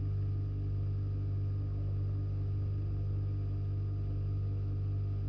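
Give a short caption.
Processed field recording of a refrigerator's hum: a loud, steady drone, strongest in the low hum, with several steady higher tones above it.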